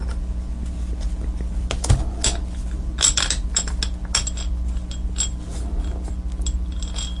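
Scattered light metallic clicks and clinks from the steel drive wheel and pinion gear of a vintage Venusburg eggbeater hand drill being fitted together and turned by hand, the gear teeth meeting and meshing. The clicks bunch up about three to four and a half seconds in.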